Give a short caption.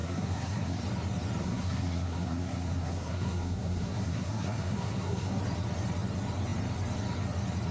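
Chevrolet 350 small-block V8 running steadily in the bare chassis.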